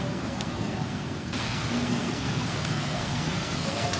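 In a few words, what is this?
background noise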